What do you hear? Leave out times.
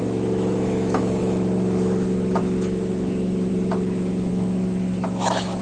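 Boat engine running steadily at low speed, a low, even hum.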